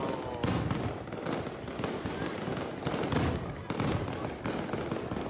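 Fireworks display: aerial shells bursting one after another, with bangs at uneven intervals over continuous crackling. A whistle falling in pitch dies away about half a second in.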